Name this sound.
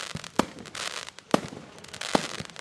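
firework cake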